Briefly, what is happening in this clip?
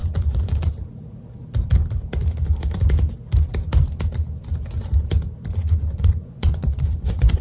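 Logitech MX Keys wireless keyboard being typed on: a rapid, continuous patter of soft clicks from its low-travel chiclet keys.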